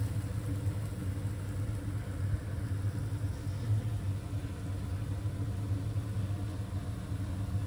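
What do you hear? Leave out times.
Chopped vegetables sizzling in a non-stick frying pan while a spatula stirs and scrapes them.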